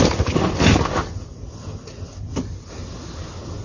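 Rustling and handling noises, with a sharp knock about a second in and another shorter one past the middle, then quieter.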